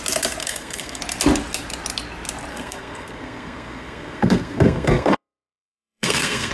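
Ice cubes clicking and crackling in a glass jar as coffee is poured over them, a run of small clicks with a louder cluster about four seconds in. Near the end, a plastic bag of frozen tater tots crinkles as a hand reaches into it.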